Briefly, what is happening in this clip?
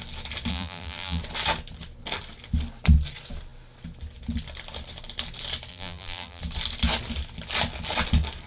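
Foil trading-card pack wrappers of 2023 Panini Phoenix Football being torn open and crinkled by hand, in a run of crackling rustles, with a few dull knocks of handling on the table.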